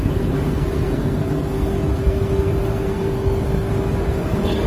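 Steady hum of a running motor at one constant pitch over an even rushing noise.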